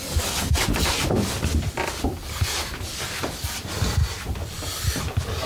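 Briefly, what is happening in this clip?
Footsteps and knocks of someone moving through a house: irregular low thumps, with wooden knocks and some rubbing.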